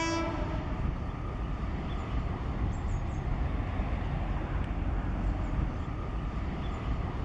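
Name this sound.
train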